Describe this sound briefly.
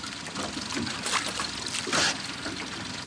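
Lake water splashing and trickling as a lake trout is lowered over a boat's side and released.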